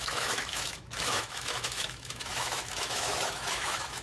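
Clear plastic packaging crinkling and rustling as a fabric book cover is handled on top of it, in uneven swells with one louder crackle about a second in.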